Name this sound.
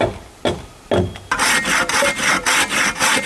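hand saw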